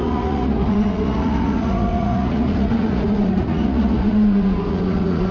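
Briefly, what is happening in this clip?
Turbocharged four-cylinder engine of a Schnitzer BMW 320 Turbo Group 5 race car, heard from inside the cockpit at racing speed. Its pitch climbs through the gears and drops sharply at each shift, with deeper dips under braking.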